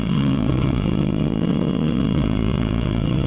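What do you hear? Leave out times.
Beta 390 RR-S single-cylinder four-stroke dirt bike engine being ridden, its pitch climbing as the throttle opens and dropping back several times as the rider accelerates and backs off.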